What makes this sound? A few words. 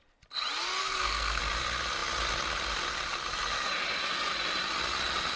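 battery chainsaw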